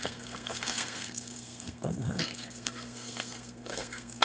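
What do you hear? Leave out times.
Tarot cards being shuffled and laid out: scattered light clicks and snaps over a steady low electrical hum.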